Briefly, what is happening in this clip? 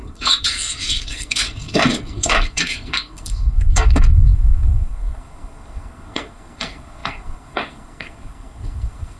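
Split firewood logs being dropped into a steel drum stove, knocking and clunking against the metal and against each other in a run of sharp irregular knocks, with several spells of low thudding.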